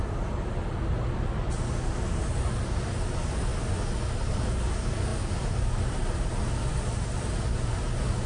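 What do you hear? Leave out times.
Sanding of body filler on a car panel: a steady, loud hiss of the sanding.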